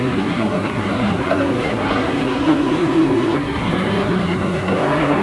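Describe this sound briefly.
Porsche 936's turbocharged flat-six racing engine heard from the cockpit, pulling hard with its pitch climbing slowly, broken by brief lifts.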